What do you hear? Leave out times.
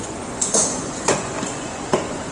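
A handful of short hard-plastic clicks and knocks as a scooter's rear luggage top box is handled and its lid catch worked. There are five sharp clicks at uneven spacing.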